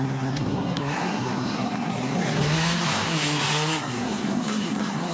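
A car engine running steadily. Midway it swells louder for about a second and a half, the pitch rising and falling, then it settles back to its steady note.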